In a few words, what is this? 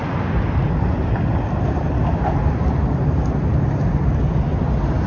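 traffic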